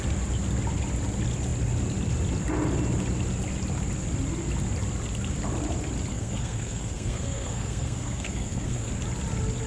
A small covered bridge over a creek. A family walking by, cars cruising on the road beyond the trail. A man's heavy footsteps nearly mask the sound of the creek, but not quite.
GA, USA